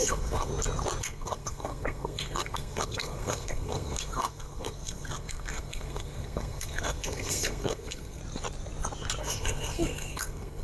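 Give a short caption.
A person chewing and biting food close to the microphone: wet mouth sounds with many irregular sharp clicks through the whole stretch.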